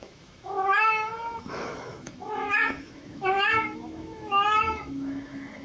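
Domestic cat meowing over and over, a string of loud meows about a second apart that begins just under a second in.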